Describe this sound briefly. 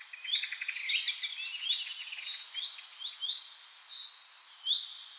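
Birds chirping.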